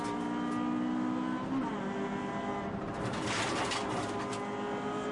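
Rally car engine heard from inside the cabin, running hard at speed on a stage. The engine note drops and settles at a new pitch about one and a half seconds in. A burst of hissing, crackling noise follows against the car's body near the middle.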